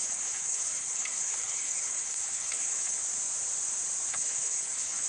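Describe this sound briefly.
Campfire ambience with a few faint crackling pops.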